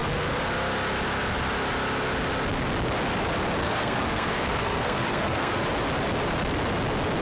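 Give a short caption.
Loud drone of a jet boat under way, its engine running at a steady pitch over the rush of water and wind.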